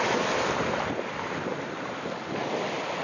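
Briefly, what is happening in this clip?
Sea waves breaking and washing on the shore.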